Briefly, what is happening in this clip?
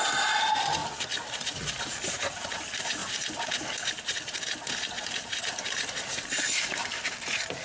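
Quick, irregular metallic clicking and tapping of a hand tool working the water pump's lower mounting bolt.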